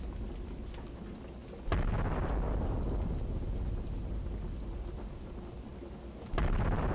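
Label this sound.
explosion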